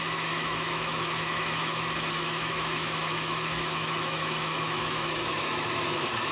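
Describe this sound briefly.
Oster countertop blender motor running steadily, blending frozen pineapple chunks and oranges with juice in a glass jar.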